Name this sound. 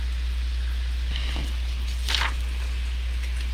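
handling noise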